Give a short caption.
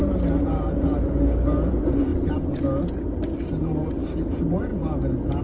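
Steady hum of a car idling, heard inside the cabin.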